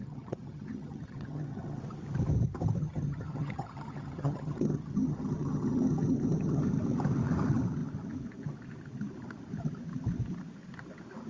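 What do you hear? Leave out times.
Muffled underwater sloshing and rumbling of seawater around a handheld underwater camera.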